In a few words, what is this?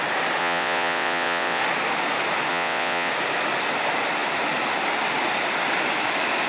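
stream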